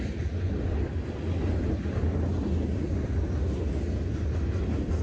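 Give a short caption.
Freight train of boxcars, covered hoppers and tank cars rolling past: a steady rumble of steel wheels on rail, with repeated clicks as the wheels cross rail joints.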